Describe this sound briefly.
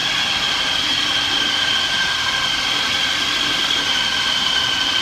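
Electric food processor running steadily as it chops raw minced meat.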